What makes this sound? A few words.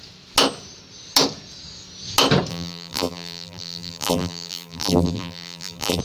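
sledgehammer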